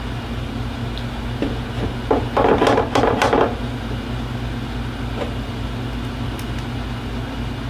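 A cordless drill drives a screw through a hairpin leg's mounting plate into a walnut desktop, running in a few short, loud bursts about two seconds in. A steady low hum runs underneath.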